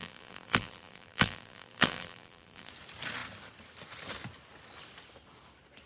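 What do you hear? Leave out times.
Steady high-pitched chorus of forest insects, with scattered rustling and knocks.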